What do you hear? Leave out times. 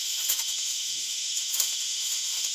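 A steady high-pitched insect drone, with a few light clicks and rustles of thin bamboo strips being threaded into a woven basket.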